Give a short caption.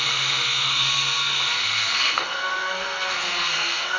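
Angle grinder with a cut-off disc cutting through a steel bar clamped in a vise, a steady high whine under load.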